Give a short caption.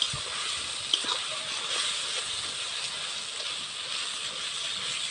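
Onion, capsicum and tomato frying in oil in a metal wok with mustard-poppy paste just stirred in: a steady sizzle, with a metal spatula stirring and scraping against the pan.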